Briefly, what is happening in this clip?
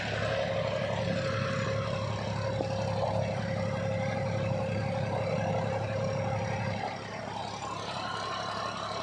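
Massey Ferguson 246 DynaTrack 4WD tractor's diesel engine running steadily under load while it drives a rotavator through wet, heavy soil.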